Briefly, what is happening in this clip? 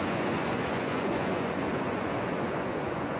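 Ocean surf breaking and washing up the beach, a steady rushing noise that swells and eases with the waves.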